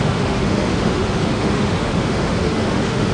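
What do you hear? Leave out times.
Small waterfall pouring into a rocky pool: a steady, even rush of falling and churning water.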